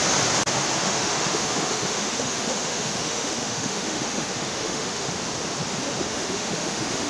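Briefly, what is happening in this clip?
Shallow mountain stream rushing and splashing over rocks: a steady hiss of running water that slowly grows fainter.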